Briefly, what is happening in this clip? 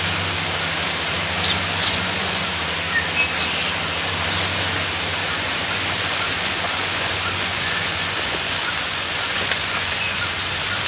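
Steady outdoor hiss with a faint low hum, through which a few brief, faint bird chirps sound now and then.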